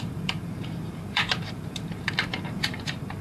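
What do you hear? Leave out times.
Small clear plastic parts case being pried open and handled.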